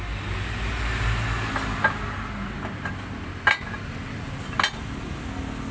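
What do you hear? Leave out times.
Scattered metallic clinks and knocks as the aluminium housing of an AMR 500 supercharger is handled and set down on the steel bed of a hydraulic press.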